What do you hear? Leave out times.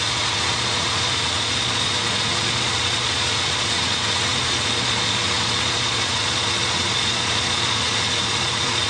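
Rotary-tool toolpost grinder running with a steady high-pitched whine, its small grinding wheel spinning inside the bore of a steel ER32 collet holder to grind an internal taper.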